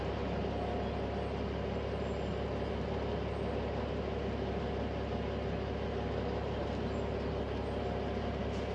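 Diesel engine of a Peterbilt 379 semi truck running at a steady low speed as the truck rolls slowly, a constant low drone.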